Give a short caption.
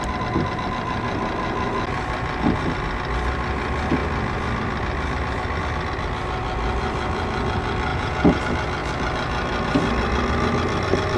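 Electric-driven working model of a Watt beam steam engine running: a steady mechanical whine from its motor and gear train, with a few sharp clicks from the moving linkage.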